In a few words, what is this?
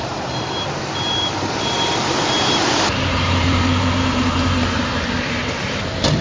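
reversing alarm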